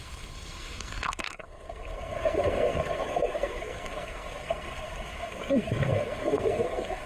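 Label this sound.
underwater pool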